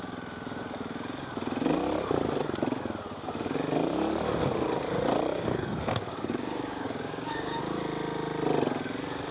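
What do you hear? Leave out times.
Trials motorcycle engine revving up and down in short bursts of throttle as the bike picks its way up a rocky stream bed.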